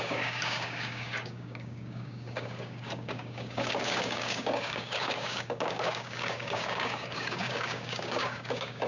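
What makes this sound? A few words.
aluminium foil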